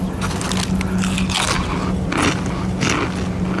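Someone crunching and chewing a mouthful of PopCorners popped-corn chips, in a run of irregular crisp crunches. A low steady hum sits underneath.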